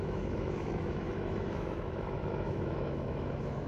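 Several AH-64 Apache military helicopters flying past, a steady rotor and turbine noise with no rise or fall.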